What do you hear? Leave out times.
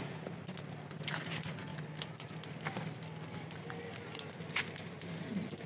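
Pile of dry guava and other fallen leaves burning, crackling and popping in irregular sharp snaps, over a steady high-pitched hiss.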